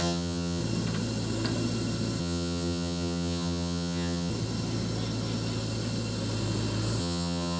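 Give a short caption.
Diesel engine of a backhoe loader working beside a dump truck, running steadily, with a few sharp knocks of rubble and metal.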